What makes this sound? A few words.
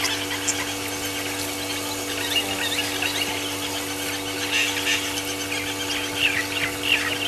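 animal call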